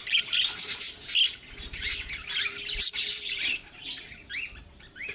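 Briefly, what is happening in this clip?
Budgerigar nestlings begging while being fed, a dense run of rapid, high chirps.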